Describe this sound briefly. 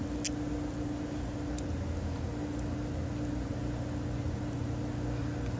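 Steady low hum of a running computer.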